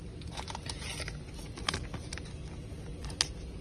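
Thin plastic card sleeve crinkling and glossy trading cards clicking as they are handled, in a few short crackles and ticks, over a steady low background hum.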